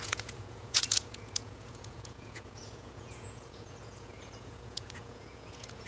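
A few sharp clicks and taps, loudest about a second in, as a freshly caught fish is handled on a bamboo pole and line, with faint chirps in the background.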